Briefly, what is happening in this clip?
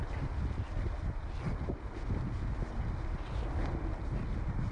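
Steady wind rumble on the microphone of a camera on a moving bicycle at about 19 km/h, over the rolling of a Cannondale Topstone gravel bike's tyres on a dirt forest trail, with scattered light ticks and rattles from the bike.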